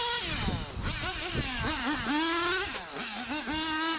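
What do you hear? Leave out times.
Small nitro engine of a 1/8-scale GT RC car running hard around a track, its high, buzzing note climbing as it accelerates and dropping as it lifts off for corners, over and over.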